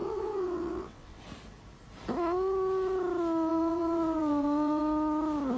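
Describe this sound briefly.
Angry cat yowling.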